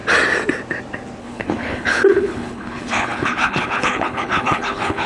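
Small excited dog panting rapidly, with one short pitched whine-like sound about two seconds in.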